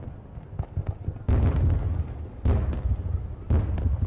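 Fireworks display: aerial shells bursting with loud booms, three big bursts about a second apart in the second half, with smaller cracks and a low rumbling echo between them.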